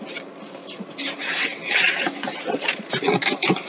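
Pages of a picture book being handled and turned: soft paper rustling with small taps and clicks, starting about a second in.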